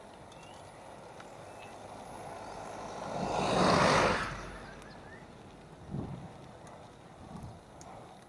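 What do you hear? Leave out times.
Bicycle riding over rough, patched asphalt, heard from a handlebar-mounted camera: steady tyre and wind rumble with a few short knocks from bumps.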